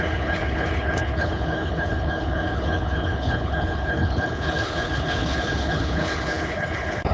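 EMD SD70M-2 diesel-electric locomotive's V16 two-stroke engine running as the locomotive moves slowly: a steady low rumble with a thin steady tone above it. Near the end the tone stops and the rumble gets louder.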